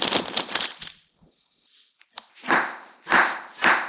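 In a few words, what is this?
frying food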